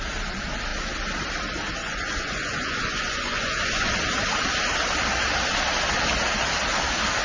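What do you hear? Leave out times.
Steady rushing of water cascading down a stone water-wall fountain into its pool.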